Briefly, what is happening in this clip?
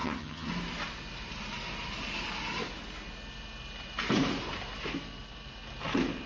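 Remote control car's small motor whirring in uneven runs, its pitch rising and falling, with sharp knocks and clatters as the car moves about.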